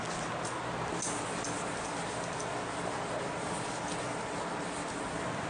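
Whiteboard duster rubbing marker off a whiteboard, faint over a steady room hiss, with one sharp knock about a second in.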